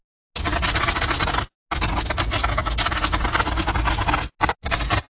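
Scratchy pen-on-paper writing sound in several strokes broken by short silent gaps, following the handwriting of words; it stops near the end.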